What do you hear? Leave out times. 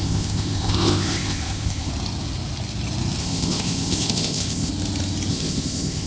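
A column of motorcycles, mostly Harley-Davidsons, riding past one after another. Their engines run in a continuous low drone, swelling louder several times as single bikes pass close.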